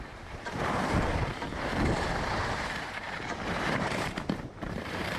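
Wind rushing over the microphone of a camera carried by a skier running straight downhill, mixed with skis hissing over packed groomed snow; the noise swells and eases every second or so.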